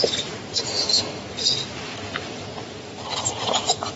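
A few faint, short scratches of a metal dip-pen nib on card stock, then a brief soft rustle near the end as the card is shifted and turned on a plastic sheet.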